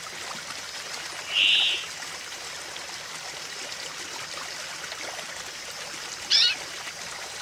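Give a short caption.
Brambling singing.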